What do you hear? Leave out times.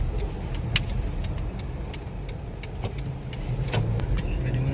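Car cabin noise while driving: a steady low engine and road rumble, with scattered light clicks.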